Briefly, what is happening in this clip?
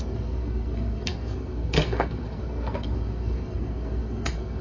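A few scattered small clicks and taps.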